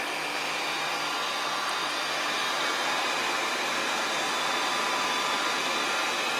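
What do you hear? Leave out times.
Stainless-steel colloid mill (nut butter grinding machine) and its electric motor running steadily while grinding a foamy white slurry: an even whirring with faint steady whining tones, unchanging throughout.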